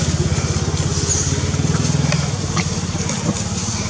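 A motor idling with a low, steady, rapidly pulsing rumble, and a few faint clicks.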